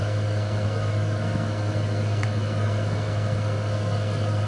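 JCB tracked excavator's diesel engine running steadily, a deep even hum.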